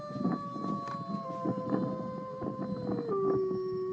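A long canine howl, held on one note that slowly sinks in pitch, then steps down to a lower steady note about three seconds in.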